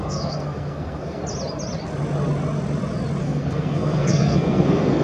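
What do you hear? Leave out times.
ATR twin-turboprop airliner flying low overhead on approach.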